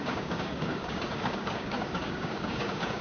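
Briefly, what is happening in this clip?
New York subway 7 train (R62A cars) humming at a standstill.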